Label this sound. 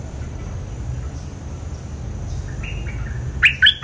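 bulbul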